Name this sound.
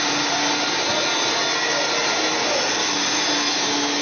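rushing noise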